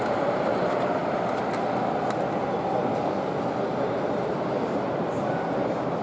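A model train running on the layout, a model Class 55 Deltic diesel hauling a rake of coaches, heard as a steady, even running noise over the general background noise of the exhibition hall.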